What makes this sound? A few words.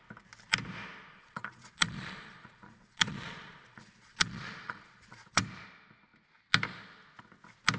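sledgehammer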